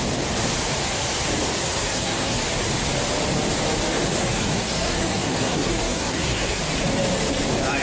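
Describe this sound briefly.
Steady rain-like rushing of water, even and unbroken, with faint voices under it.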